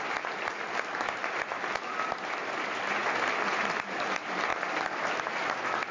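Large audience applauding steadily: a dense, unbroken patter of many hands clapping.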